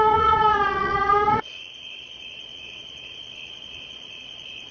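A young man's long held cry at a steady, slightly wavering pitch, which cuts off abruptly about one and a half seconds in. Quieter steady cricket chirping follows, used as the 'awkward silence' crickets.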